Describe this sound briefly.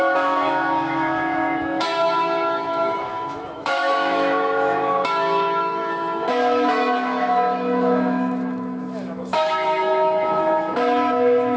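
A peal of five church bells tuned from B2, cast by Barigozzi of Milan, rung by hand with ropes in the Ambrosian style, the bells swinging mouth-up and striking in turn.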